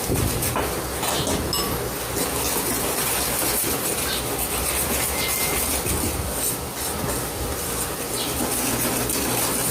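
Wire whisk working thick rice-flour batter in a stainless steel bowl: faint, irregular scraping with light clicks of the wires against the metal, one sharper click about three and a half seconds in.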